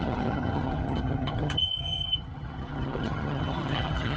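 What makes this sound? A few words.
outboard motor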